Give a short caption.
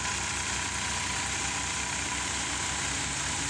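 Tractor-driven multicrop thresher running steadily while threshing coriander: the tractor's diesel engine runs at a constant speed under the thresher's drum and fan, with a steady high whine over it.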